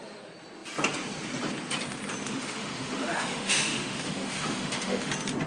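Horizontal flow packing machine wrapping cleaning sponges: a steady mechanical clatter with several sharp clicks and knocks. It starts up about half a second in and drops away near the end.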